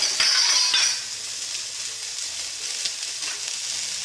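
Sliced onions, green chillies and ginger sizzling in coconut oil in a steel pan. It is louder with a few clatters for about the first second, then a steady sizzle.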